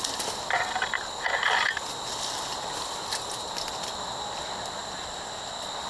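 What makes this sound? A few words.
footsteps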